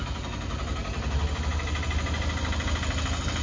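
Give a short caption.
Auto-rickshaw engine running steadily at idle with a low hum. After a sudden drop in level, the three-wheeler drives up.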